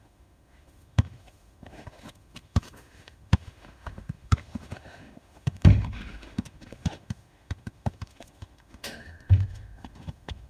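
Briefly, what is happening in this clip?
A football being kicked and bouncing on a court surface: irregular dull thumps with lighter taps and steps between.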